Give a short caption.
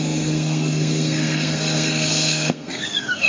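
Massey Ferguson 699 pulling tractor's diesel engine running flat out at steady high revs under load.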